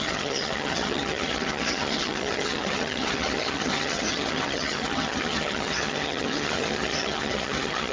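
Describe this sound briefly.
Steady rush of running water at a fish pond.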